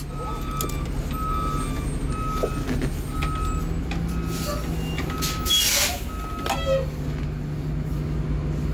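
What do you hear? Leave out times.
Blue Bird RE school bus's rear-mounted CNG engine running at low speed while a backup alarm beeps steadily.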